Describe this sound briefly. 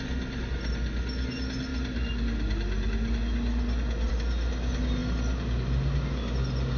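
Diesel engines of heavy earthmoving machines running and revving up and down.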